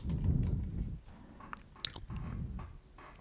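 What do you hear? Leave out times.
Computer keyboard being typed on: a scattering of light key clicks.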